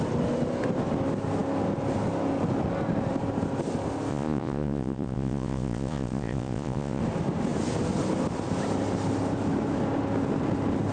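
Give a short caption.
Jet boat running at speed across open water: a steady engine drone mixed with rushing water and wind on the microphone.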